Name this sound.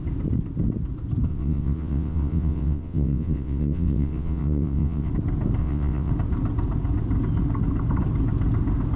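diesel locomotive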